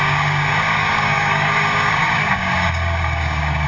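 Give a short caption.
Pro Stock dirt-track stock car's V8 engine racing, heard from a camera mounted on the car's hood.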